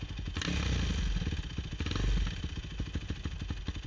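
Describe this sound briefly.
Yamaha YFZ450 quad's single-cylinder four-stroke engine running steadily while riding.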